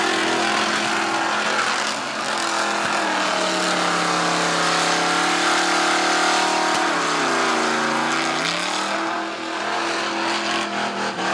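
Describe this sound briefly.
Ford BA Falcon ute doing a burnout: the engine is held at high revs against spinning rear tyres, with loud tyre noise.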